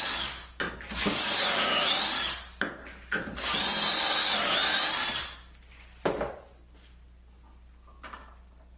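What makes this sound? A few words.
cordless drill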